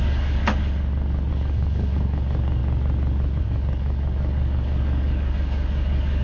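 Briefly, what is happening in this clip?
Outrigger fishing boat's engine running steadily: a loud, low, even drone that holds the same speed throughout.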